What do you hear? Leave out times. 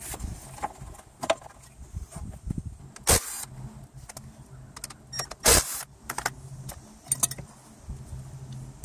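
Cordless power driver whirring in short runs as screws on the radiator's side brackets are driven out and in, with sharp metallic clicks and clanks of the tool and parts being handled; the clicks are the loudest sounds.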